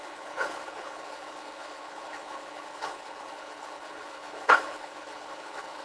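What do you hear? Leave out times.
Three short light knocks.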